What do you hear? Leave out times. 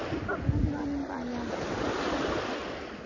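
Sea waves washing in.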